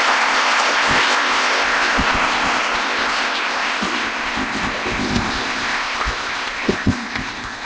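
Audience applauding steadily, the clapping slowly fading toward the end, with a brief thump about seven seconds in.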